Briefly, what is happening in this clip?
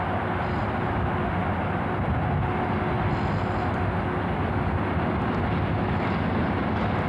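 Steady low rumble of a long double-stack container freight train rolling past at a distance, with a faint steady whine over it.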